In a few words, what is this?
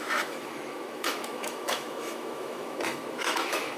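screwdriver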